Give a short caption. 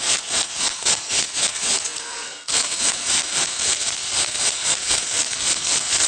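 Cordless impact driver running #2 Phillips self-drilling screws into 2.3 mm C-section steel.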